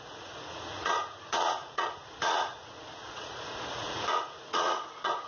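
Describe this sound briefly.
A small hammer striking a new vent-tube fitting set into an aluminium pressure-cooker lid, giving sharp metal-on-metal blows.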